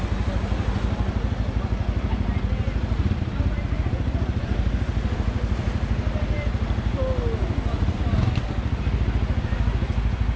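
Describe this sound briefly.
A vehicle engine idling close by, a steady low rumble, under the chatter of a crowd of people talking.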